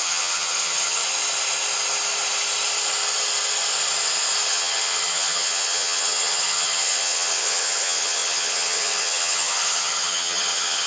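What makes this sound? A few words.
electric mixer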